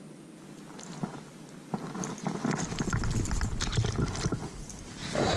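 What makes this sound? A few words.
handling noise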